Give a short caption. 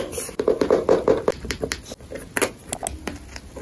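Packaging being unpacked by hand: paper and mesh wrapping rustling and crinkling in several bursts, with scattered light clicks and taps of small items being picked up and set down.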